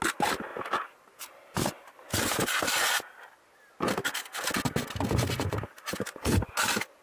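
Irregular scraping and rustling with light knocks as small plastic containers and cardboard are handled and moved about, in short uneven bursts with brief pauses.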